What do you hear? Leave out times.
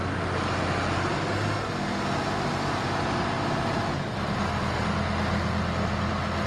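John Deere 8440 4WD tractor's 7.6-litre six-cylinder turbo diesel running as the tractor drives.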